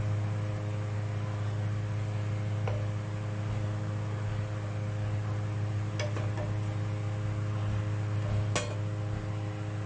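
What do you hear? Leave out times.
Kitchen exhaust fan running with a steady, noisy hum. Four short clicks of a spatula against the cooking pot are heard during stirring.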